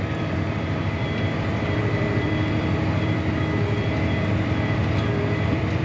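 Farm tractor's diesel engine running steadily under load while pulling a seven-bottom plow, heard from inside the cab.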